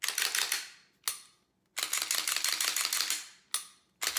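Handling noise from a pistol and its holster: several bursts of rasping scrapes and fine rapid clicks, the longest lasting about a second and a half near the middle.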